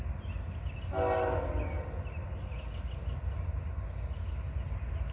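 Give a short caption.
Horn of an approaching CSX freight locomotive, CSXT 3126.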